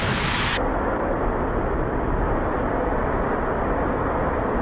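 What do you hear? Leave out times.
Self-serve car wash high-pressure wand spraying water in a loud, steady hiss.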